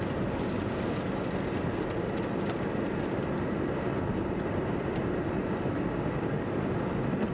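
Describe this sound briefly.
Steady rushing noise inside a vehicle, largely the defroster blower and the cooling fans on the power inverters, with a few faint ticks scattered through it.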